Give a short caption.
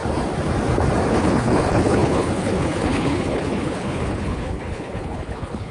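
Ocean surf.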